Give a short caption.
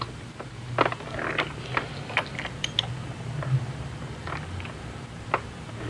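Scattered light metallic clicks and taps of a ratchet wrench and socket tightening the fork-top suspension preload adjusters on a Yamaha R3, irregular and in short clusters over a faint low hum.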